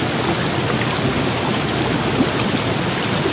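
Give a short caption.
The Virgin River flowing: a steady, even rush of running water.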